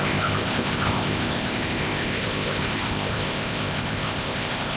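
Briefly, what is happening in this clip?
Loud, steady roar of a flooded river: dam-release water rushing and churning in white-water rapids.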